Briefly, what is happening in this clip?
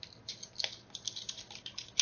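Hand work on small metal tool parts.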